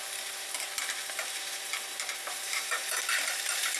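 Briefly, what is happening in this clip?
Potatoes sizzling in hot oil in a cast iron skillet, with metal tongs clicking and scraping against the iron as the pieces are turned.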